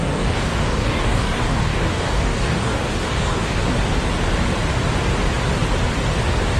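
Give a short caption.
Steady rush of water falling and running through the river canyon, an even hiss that holds without a break.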